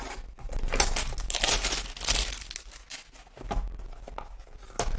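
A cardboard Donruss Optic football-card hanger box being torn open and its packaging crinkled as the cards are taken out: scratchy tearing and crinkling in several stretches with a few sharp clicks.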